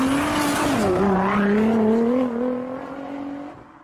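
Car engine running at high revs, its note dipping about a second in and then climbing slowly, fading out near the end.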